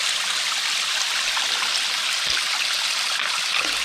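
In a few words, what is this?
creek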